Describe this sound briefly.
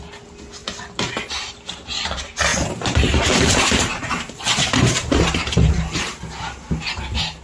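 Two Shih Tzus play-fighting: panting, snuffling and play-growling in quick, irregular bursts, with their bodies and paws scuffling on a quilt.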